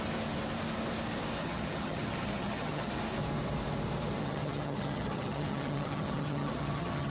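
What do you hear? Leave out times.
Rice mill machinery running: a steady mechanical drone of belt-driven pulleys and motors, with a steady low hum.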